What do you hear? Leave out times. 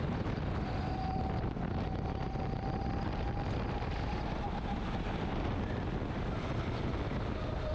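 Go-kart engine running.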